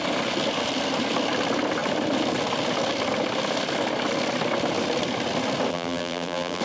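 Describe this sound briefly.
Truck-mounted Eschlböck Biber 84 wood chipper running at full power, loud and steady, as its crane feeds birch logs into the infeed and the chips are blown out of the spout.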